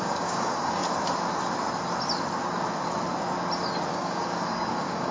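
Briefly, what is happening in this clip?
Steady mechanical rumble with a low droning hum, like a distant engine, under a few short, high, falling chirps of a small unseen bird.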